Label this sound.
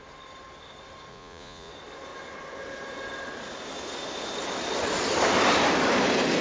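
freight train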